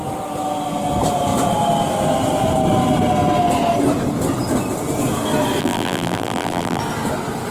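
JR West 521-series electric commuter train pulling into a station and braking. Its traction motors give a whine that falls steadily in pitch as it slows, over a wheel rumble that is loudest about two and a half seconds in, with a few clicks of the wheels over rail joints.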